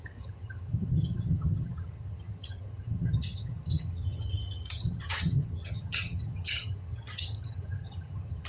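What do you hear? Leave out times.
Close-up eating sounds of chicken curry being chewed off the bone by hand: wet smacking and sucking clicks, with stretches of heavier chewing.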